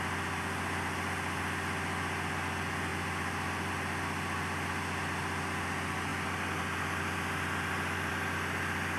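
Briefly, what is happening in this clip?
Three-phase electric floating pond aerator running steadily: a constant motor hum under the even hiss of the water it churns and sprays.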